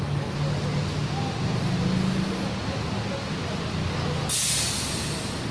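City bus diesel engine running close by as the bus moves in, its pitch rising and then falling. About four and a half seconds in comes a short, loud hiss of the air brakes.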